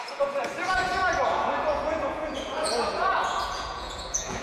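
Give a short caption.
Indoor basketball game sounds: a ball bouncing on a wooden gym floor and players' voices calling out, echoing in a large sports hall.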